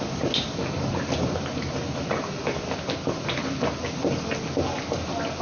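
Pandan cucur batter deep-frying in hot oil in a wok: a faint sizzle with irregular small crackles and pops.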